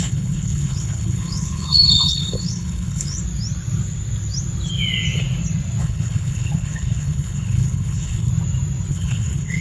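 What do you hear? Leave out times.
Steady high-pitched insect drone, typical of crickets or cicadas, over a low steady rumble, with scattered short clicks and smacks.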